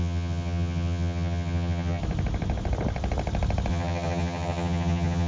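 Inboard engine of a Polar 22 HT motorboat running under way, a rapid even pulse of engine beats over a heavy low rumble, the pulse growing clearer about halfway through.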